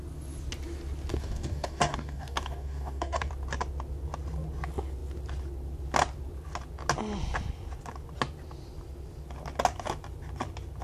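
Art supplies being handled: irregular light clicks, taps and clatters of small objects being picked up and set down, over a steady low hum.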